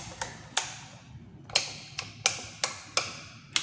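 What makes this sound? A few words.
knocking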